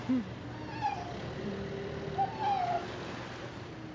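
Small harbour waves washing onto a concrete shore, with a few short calls that rise and fall in pitch over the wash.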